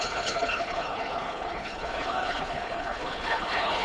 Dr. Lavista, Doctores, Cuauhtémoc, Ciudad de México, CDMX, Mexiko - Lucha Libre Arena Mexico
In Mexico City there are two official arenas where you can watch Lucha Libre. One is the huge Arena de México and the other is the Arena Coliseo.